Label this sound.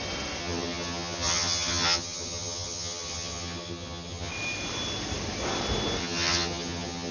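hum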